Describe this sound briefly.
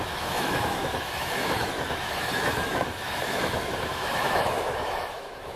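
Passenger coaches of a long-distance train passing close by at speed, their wheels clattering over the rail joints.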